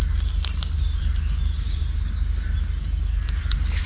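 A small twig fire smouldering in a tin, giving a few sharp crackles, over a steady low rumble, with faint birdsong.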